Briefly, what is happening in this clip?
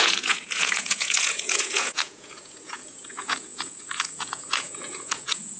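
Aluminium foil crinkling and rustling as it is folded and crumpled into a packet around smoking wood pellets. Later come a run of short sharp clicks as holes are poked through the foil packet.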